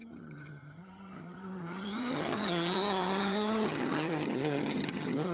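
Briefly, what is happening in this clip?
Rally car engine at full throttle, approaching and getting much louder, its pitch dropping and climbing again several times as it shifts and lifts.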